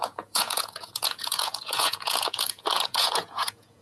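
A metallized anti-static plastic bag being pulled and torn open by hand, with irregular crinkling and crackling of the foil-like plastic.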